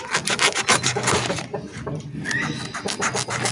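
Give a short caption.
Small scissors cutting through an aluminium-foil heat-insulation sheet: a run of short, irregular snips and rustles.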